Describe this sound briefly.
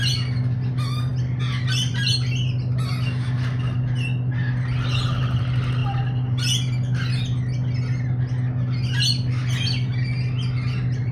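Several lorikeets chattering and squawking in quick, overlapping short calls, with a steady low hum underneath.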